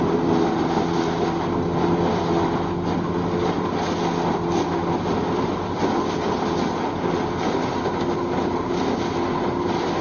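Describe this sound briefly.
Zetor tractor diesel engines running steadily under load while an SKPU 220 trailed forage harvester chops maize and blows it through its spout into a silage wagon. The sound is a constant drone with a noisy, rattling layer over it.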